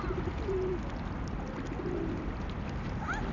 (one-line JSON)
{"title": "Neudorf Ouest, Strasbourg, France - MalrauxCygnes", "date": "2014-03-19 15:04:00", "description": "au bord de l'eau sur la presque Île Malraux, des enfants nourrissent les cygnes", "latitude": "48.57", "longitude": "7.76", "altitude": "139", "timezone": "Europe/Paris"}